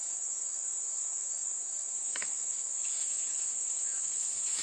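Steady high-pitched drone of insects in the bush, with one sharp click about halfway through. Near the end come light, quick footsteps of someone running barefoot on a sandy track.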